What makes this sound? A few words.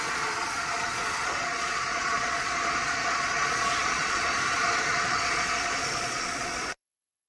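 fan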